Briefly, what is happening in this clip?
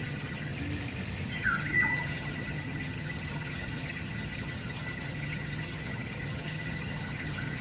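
Running water in a canal, trickling and pouring steadily.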